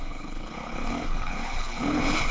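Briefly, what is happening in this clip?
Yamaha YZ250F four-stroke single-cylinder dirt bike engine running at low revs while the bike rolls along the trail.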